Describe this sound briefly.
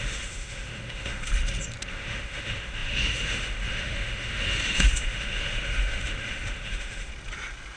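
Helmet-camera audio of a mountain bike descending a dirt trail at speed: wind rushing over the microphone and tyres rolling over dirt and gravel, with the bike rattling and a few heavier thumps over bumps.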